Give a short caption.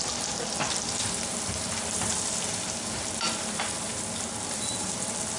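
Leeks softening in melted butter in a skillet with a faint, steady sizzle, and a few light clicks as a wooden spatula stirs them against the pan.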